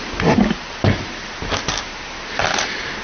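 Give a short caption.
Plastic LEGO bricks clicking and knocking as pieces are handled and pressed together.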